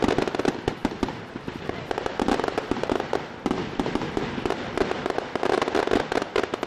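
Aerial fireworks shells bursting, with rapid, near-continuous crackling and popping: many sharp reports a second, none standing out as one big bang.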